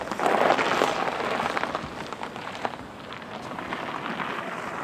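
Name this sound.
car tyres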